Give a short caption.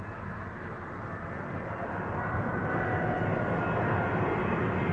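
Boeing 777 on final approach passing low overhead.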